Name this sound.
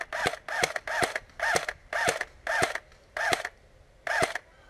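airsoft gun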